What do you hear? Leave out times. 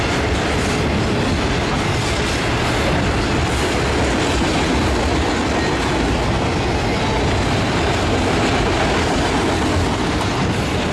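Freight train of autorack cars rolling past at close range: a steady, loud noise of steel wheels running on the rails and the cars rattling.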